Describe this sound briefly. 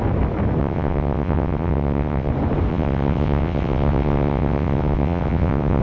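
Steady, loud rushing noise of a car driving through a road tunnel: air rushing past the car's side window and buffeting the microphone, mixed with tyre and traffic noise.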